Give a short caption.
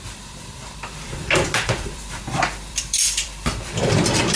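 Kitchen clatter of crockery, pans and cutlery being handled: an irregular run of knocks and clinks.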